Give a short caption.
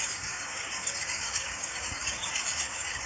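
Homemade electric Krot cultivator running steadily, its electric motor driving goose-foot tines through virgin soil.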